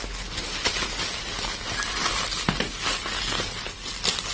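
Plastic bubble wrap crinkling as it is handled and pulled off a small cardboard box, with scattered sharp clicks.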